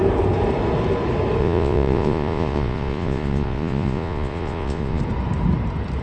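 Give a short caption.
VR commuter electric multiple unit rolling away along the track, its rumble and wheel noise fading steadily as it recedes.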